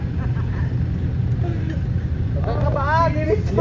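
4x4 pickup truck's engine running with a low, steady rumble as it crawls through deep mud ruts. People's voices call out in the last second or so, loudest at the end.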